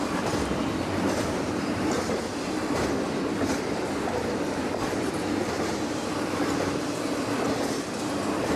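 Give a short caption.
Double-stack container train cars rolling past at speed: a steady noise of steel wheels on rail with a light clickety-clack.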